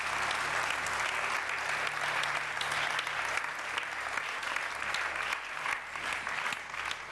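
Studio audience applauding: many hands clapping at once, the clapping thinning a little near the end.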